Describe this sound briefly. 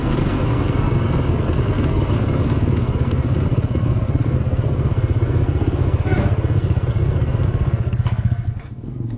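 Four-stroke dirt bike engine running as the bike is ridden along a gravel road, with wind and tyre noise.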